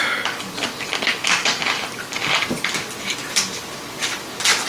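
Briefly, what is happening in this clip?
Scattered clicks and crackles of a plastic Coca-Cola bottle being handled and its cap screwed on.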